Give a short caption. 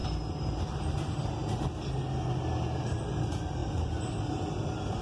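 Inside a moving ENC Axess transit bus: its Cummins Westport L9N natural-gas engine and Voith D864.6 automatic transmission running under way, with a faint gliding whine, steady road noise and several sharp rattles from the interior fittings.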